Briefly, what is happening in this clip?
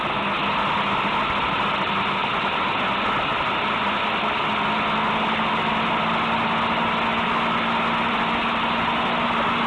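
Motorcycle engine running at cruising speed, its note rising and falling gently with the throttle, under a loud steady rush of wind and road noise.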